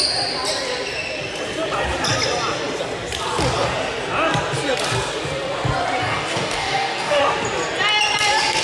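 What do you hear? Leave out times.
Badminton rackets hitting shuttlecocks in rallies on several courts: frequent, irregular sharp hits, with shoes squeaking on the court floor and people chattering.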